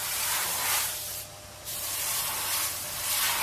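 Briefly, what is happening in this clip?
Airbrush spraying in short passes.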